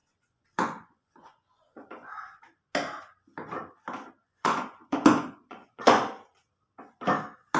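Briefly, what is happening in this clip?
Metal ladle mashing cooked jackfruit in an aluminium pressure-cooker pot.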